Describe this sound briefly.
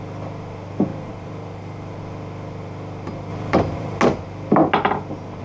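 Claw hammer striking green alder shiplap floorboards as they are fastened down: quick runs of sharp blows separated by pauses, over a faint steady hum.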